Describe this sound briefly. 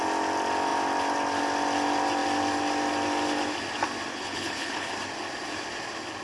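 Keeway Superlight motorcycle engine pulling away and accelerating.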